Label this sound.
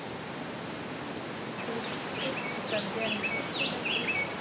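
wren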